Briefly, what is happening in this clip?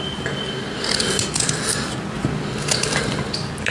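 Small knife cutting into a raw amla (Indian gooseberry) held in the hand, working around the stone: faint scattered clicks and crunches of the blade in the firm fruit.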